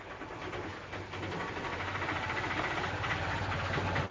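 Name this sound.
pen cap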